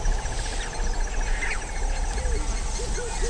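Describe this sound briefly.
Outdoor ambience of trilling insects.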